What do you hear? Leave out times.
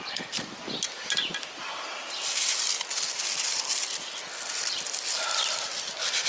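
A ferro rod being struck with a scraper to throw sparks into tinder.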